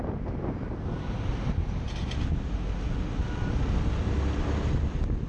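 Steady wind rushing over the action camera's microphone on a Yamaha R15 motorcycle at highway speed, over a low rumble of engine and road noise.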